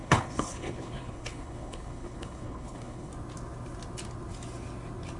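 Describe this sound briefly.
Trading cards and plastic card holders being handled on a desk.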